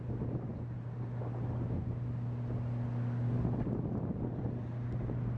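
Downed high-voltage power line arcing: a steady low electrical buzz with irregular crackling throughout.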